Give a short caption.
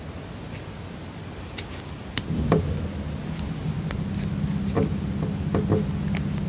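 Light clicks and scrapes of small wooden model-kit parts being handled and fitted together, a washer worked onto a thin wooden shaft.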